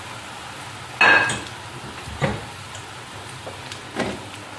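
Spatula knocking against a nonstick frying pan while bread cubes fry in ghee and are stirred: one sharp ringing clank about a second in, then two softer knocks.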